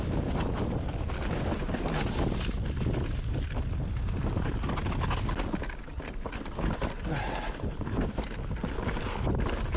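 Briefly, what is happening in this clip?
Wind buffeting the microphone over the rattle and knocking of an electric mountain bike riding fast down a rough trail, its tyres rolling over rock, roots and dirt.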